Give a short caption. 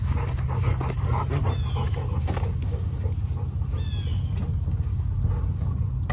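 Two male American Bully dogs panting and moving about on grass, with many small rustles and clicks.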